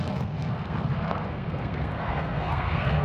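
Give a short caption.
Jet engine noise of an F-15 fighter making a low pass.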